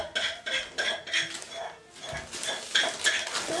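Gift wrapping paper rustling and crinkling in quick, irregular bursts as a present is pulled open by hand.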